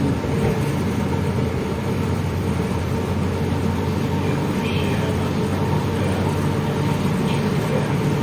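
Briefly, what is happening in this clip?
LiAZ-677M city bus's ZIL V8 petrol engine running steadily as the bus drives, heard from inside the front of the cabin.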